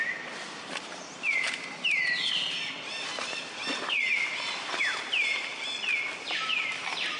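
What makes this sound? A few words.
bird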